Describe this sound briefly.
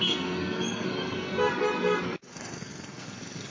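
Busy roadside traffic sound with engines running, voices in the background and vehicle horns honking.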